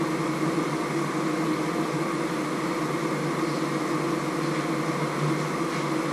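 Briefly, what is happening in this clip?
A steady machine hum with an even hiss over it, like a small fan or appliance running.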